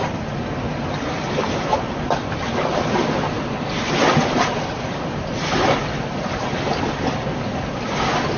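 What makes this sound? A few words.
river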